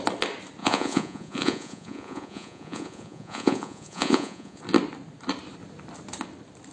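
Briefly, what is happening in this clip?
A chunk of dry white chalk being bitten and chewed: a steady run of sharp, irregular crunches and crumbling.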